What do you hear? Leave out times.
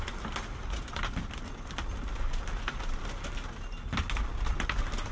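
Small hail and rain pelting a car's roof and windshield, heard from inside the cabin: a dense, steady patter of sharp ticks over a low rumble.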